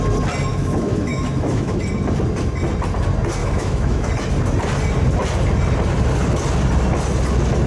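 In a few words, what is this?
train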